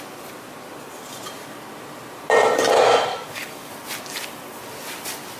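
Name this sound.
kitchenware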